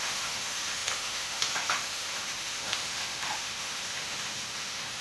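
Onion and capsicum sizzling steadily in a hot pan, with vinegar being poured in over soy sauce, and a few short clicks of the steel spoon against the pan.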